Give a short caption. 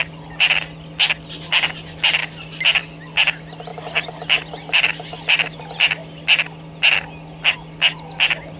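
Frogs calling at a waterhole.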